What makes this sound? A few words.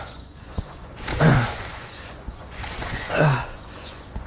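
mechanism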